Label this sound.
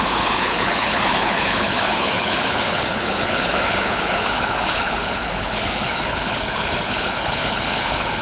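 jet engine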